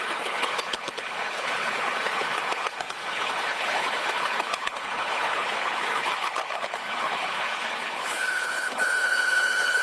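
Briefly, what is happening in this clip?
Miniature steam locomotive 5806 running along the track, heard from the train behind it as a steady rush of exhaust and wheels on the rails.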